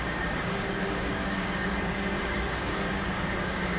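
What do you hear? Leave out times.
Loud, steady engine-room machinery noise beside a ship's Wärtsilä RT-flex82T seven-cylinder low-speed two-stroke diesel main engine running at sea, a dense unbroken din with several steady hums in it.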